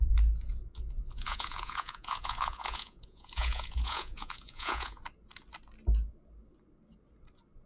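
Thin clear plastic crinkling and crackling as hands handle it around a trading card, in bursts from about one and a half to four and a half seconds in, then a few short crackles. There are a few low bumps from handling.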